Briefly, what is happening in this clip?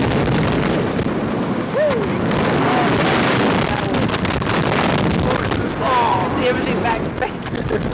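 Wind rushing over the microphone of a camera mounted on a Slingshot reverse-bungee ride capsule as it swings through the air, a loud steady rush. Riders' laughs and yelps break through it a few times.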